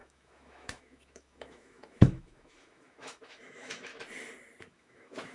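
Close-miked breathing and mouth noises with scattered small clicks, and one heavy thump about two seconds in.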